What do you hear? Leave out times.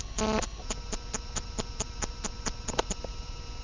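Steady electrical hum, with sharp clicks over it.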